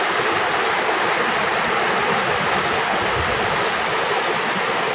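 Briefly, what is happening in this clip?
Swollen river in flood: fast, muddy water rushing and churning around fallen trees and debris, a steady, even roar of water.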